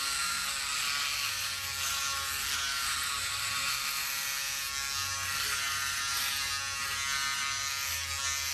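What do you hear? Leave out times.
Handheld electric shaver running steadily against the face as it shaves off stubble: a constant buzz with a hiss over it.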